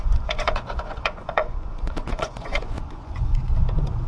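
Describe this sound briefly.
Hands working deep in an engine bay at a compression tester hose glued to an adapter stuck in a spark plug hole.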